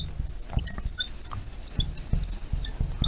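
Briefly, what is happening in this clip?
Felt-tip marker squeaking on a glass lightboard while words are written: a string of short, high-pitched squeaks at an irregular pace, with faint scratching strokes underneath.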